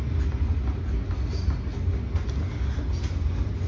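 A thin clay coil being rolled out under the palm on a canvas-covered board: soft, even rubbing over a steady low hum.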